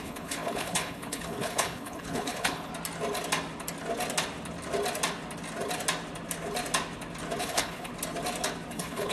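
Cowboy CB4500 heavy-duty harness stitcher (triple-feed, barrel shuttle hook) sewing slowly through four layers of 12–14 oz saddle skirting leather. It makes an even, repeating mechanical clatter, a little more than one stitch cycle a second.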